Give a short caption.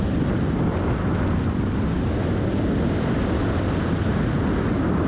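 Wind rushing hard over the microphone of a motorcycle riding at road speed, with the bike's running and tyre noise underneath, in a strong crosswind carrying sand off a dry lake bed.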